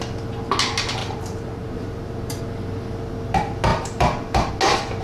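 A tool tapping and prying at a jar lid. There are a couple of light clicks about a second in, then a run of five sharp clicks about a third of a second apart in the second half.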